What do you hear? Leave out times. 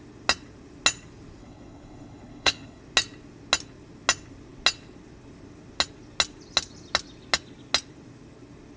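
Hand hammer striking a red-hot steel cold chisel on an anvil, upsetting the flat blade back into a square point.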